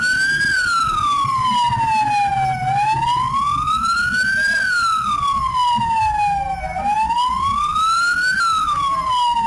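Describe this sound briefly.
Siren wailing.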